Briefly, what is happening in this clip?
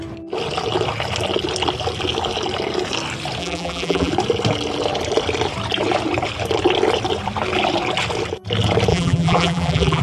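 Water running in a stream onto a bunch of green onions and splashing into a basin as they are rinsed.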